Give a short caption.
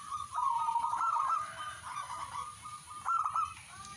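Zebra dove (perkutut) singing.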